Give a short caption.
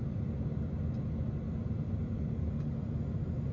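Airbus A320 cabin noise during climb-out, heard inside the cabin over the wing: a steady, loud jet-engine and airflow rumble with a low steady hum.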